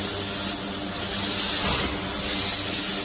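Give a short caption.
Arabian mare's heavy breathing in labour.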